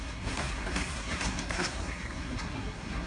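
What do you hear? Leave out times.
Aluminum coal hopper cars of a freight train rolling past: a steady low rumble with wheels clicking over rail joints.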